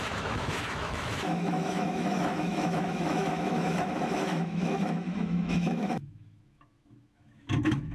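Multiple rocket launcher firing a salvo: a continuous loud roar of rockets leaving the tubes, carrying a steady humming tone, which cuts off abruptly about six seconds in. Near the end comes a sudden loud bang.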